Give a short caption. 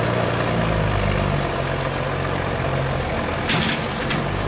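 Heavy diesel semi-truck engine working under load as the tractor slowly pulls a flatbed trailer carrying a large billboard.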